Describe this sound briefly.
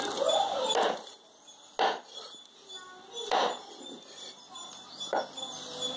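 Knife chopping through raw fish onto a cutting board.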